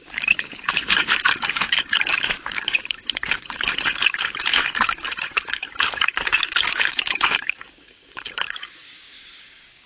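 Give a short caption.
A diver's exhaled air bubbling out of the regulator underwater.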